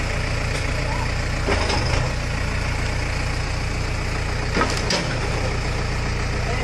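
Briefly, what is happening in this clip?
JCB backhoe loader's diesel engine idling steadily.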